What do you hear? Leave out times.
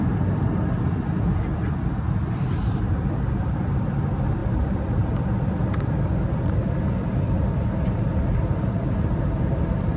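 Airbus A320neo cabin noise in the climb, heard inside the cabin: a steady low rumble of the engines and airflow.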